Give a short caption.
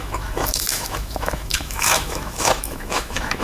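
Close-up eating sounds: a mouthful of boiled pork intestines wrapped in a raw cabbage leaf being bitten and chewed, with crisp crunches and many small wet clicks.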